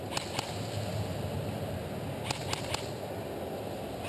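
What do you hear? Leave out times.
Airsoft rifles firing: scattered single shots as sharp clicks.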